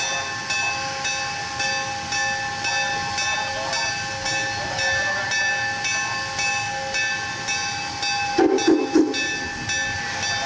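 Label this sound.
steam locomotive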